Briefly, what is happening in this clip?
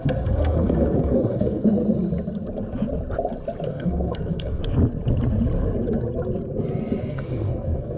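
Underwater bubbling and churning from scuba divers' exhaled bubbles and waves at the surface, heard as a muffled rumble that swells and dips unevenly.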